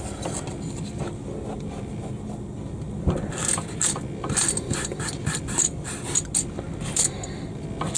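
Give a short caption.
Small Lego-compatible plastic bricks clicking as they are handled and pressed together.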